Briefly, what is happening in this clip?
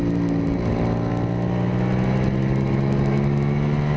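Onboard sound of a Suzuki SV race motorcycle's V-twin engine at racing speed, heard under a steady rush of wind.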